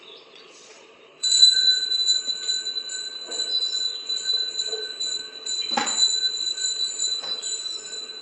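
A small bell rung as part of Buddhist chanting (yeombul). About a second in it is struck and keeps up a high, steady ring, with a few more sharp strikes along the way, the loudest about five and a half seconds in.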